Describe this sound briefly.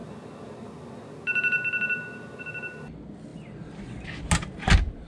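iPhone alarm going off.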